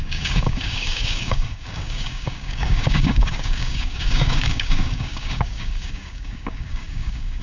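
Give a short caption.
Skis hissing through powder snow, with wind buffeting the action camera's microphone as a low rumble, and several sharp knocks.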